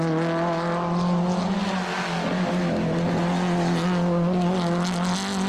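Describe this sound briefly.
Talbot Samba F2000 rally car engines running at high revs through corners.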